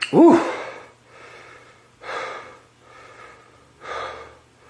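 A man lets out a loud "Woo!" and then breathes heavily in a run of audible breaths, about one a second. It is his reaction to the burn of a chili pepper tincture he has just taken.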